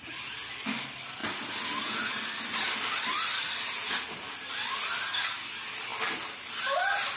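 Toy remote-control monster truck's electric motors whirring in short rising whines as it drives over a tile floor, with occasional knocks.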